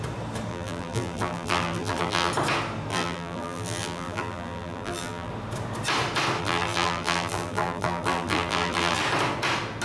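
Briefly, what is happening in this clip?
Two metal spatulas chopping Oreo cookies on the steel cold plate of a rolled ice cream machine.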